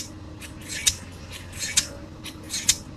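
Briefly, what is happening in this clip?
Diesel pile hammer on an excavator-mounted leader driving a concrete spun pile.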